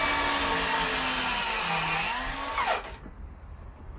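AEG mitre saw cutting through a length of timber, its motor running with a steady whine over the noise of the blade. About three seconds in the motor winds down and stops.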